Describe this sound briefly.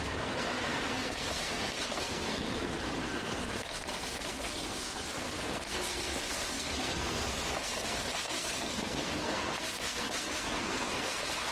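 Freight cars of a long mixed freight train rolling past at speed: a steady rumble and rattle of steel wheels on the rails, with irregular clacks as the wheels cross rail joints.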